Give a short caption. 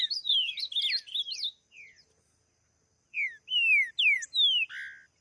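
Songbirds singing: long runs of quick, warbling chirps.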